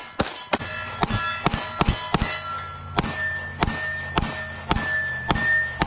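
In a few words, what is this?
pistol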